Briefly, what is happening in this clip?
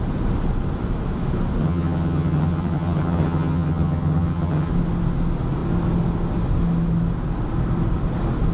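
BMW M6's twin-turbo V8 running steadily at autobahn speed, heard from inside the cabin along with constant road noise.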